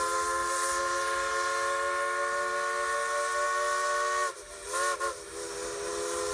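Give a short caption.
A World War II-era steam locomotive's whistle blowing a series of long blasts, several notes sounding together as a chord.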